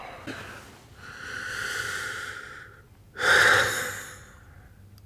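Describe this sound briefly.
A man waking up in bed: a long breathy exhale.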